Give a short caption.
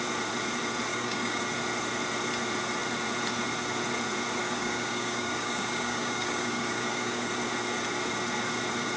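Metal lathe running with a steady machine hum made of several held tones.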